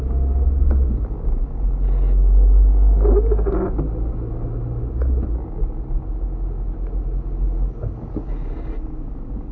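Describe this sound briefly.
Inside a car's cabin in the rain.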